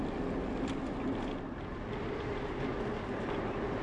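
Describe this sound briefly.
Bicycle rolling along a concrete path, a steady rolling hum of tyres and frame.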